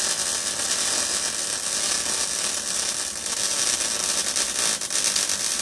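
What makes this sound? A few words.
welder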